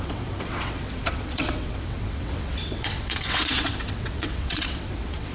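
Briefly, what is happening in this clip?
Scattered clicks, taps and scrapes of small metal engine parts and hand tools being handled during engine assembly, over a steady low hum.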